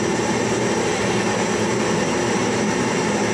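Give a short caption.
Portable butane gas-canister torch burning steadily against a small steel traditional popcorn machine, a continuous even hiss of flame.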